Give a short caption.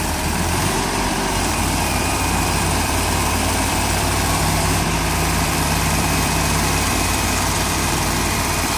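Two tractor diesel engines, a Mahindra 575 DI and a Deutz-Fahr, running hard under load as the chained tractors pull against each other in a tug-of-war.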